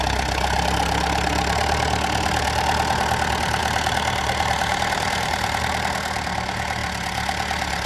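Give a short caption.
Vintage tractor engines running at low speed. A red tractor's engine is heard first.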